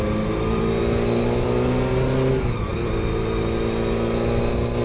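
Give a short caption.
Honda CBR400RR (NC23) 400cc inline-four engine heard from the rider's helmet.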